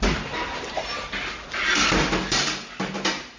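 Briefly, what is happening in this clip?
Two-and-a-half-week-old Australian Shepherd puppies squeaking and whimpering in a run of short, high, rising cries.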